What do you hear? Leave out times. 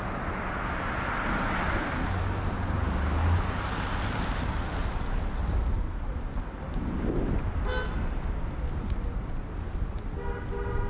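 City street traffic in the rain: a steady hiss and rumble of vehicles.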